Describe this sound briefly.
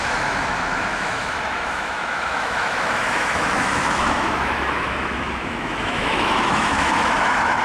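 Road traffic: cars passing on a busy road, one swelling up and fading at a time.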